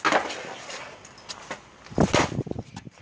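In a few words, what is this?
hockey stick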